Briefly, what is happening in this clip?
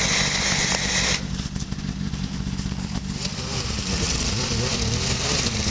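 An engine runs steadily.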